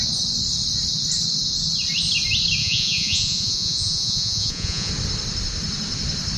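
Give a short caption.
Steady high-pitched insect chorus filling the woods, over a low rumble.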